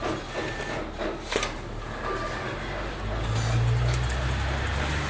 cologne, ubierring, sparkasse, automatenraum
soundmap cologne/ nrw
sparkasse morgens, automatenraum, menschen und maschinen
project: social ambiences/ listen to the people - in & outdoor nearfield recordings
26 May 2008, ~19:00